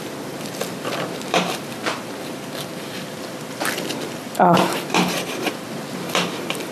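Kitchen knife cutting through the crisp, flaky puff-pastry crust of a baked brie: quiet crackling with a few sharp clicks spread through the cut.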